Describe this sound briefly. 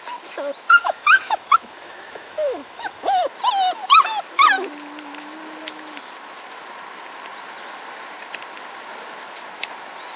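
Standard poodle puppies yipping and whimpering.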